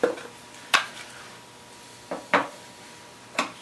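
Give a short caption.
Small magnets and metal parts being set by hand on a model milk-car platform's metal base: about nine sharp clicks and clinks, several in close pairs.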